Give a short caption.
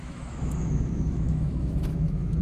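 Car driving along a road, heard from inside the cabin.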